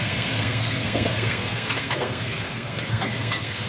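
Pumpkin pieces sizzling in hot oil in a metal kadai while a steel spatula stirs them. The spatula scrapes and knocks against the pan several times in the second half.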